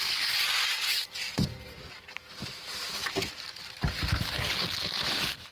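Rustling and rubbing handling noise from a phone camera being fumbled in the hand, with a few sharp knocks.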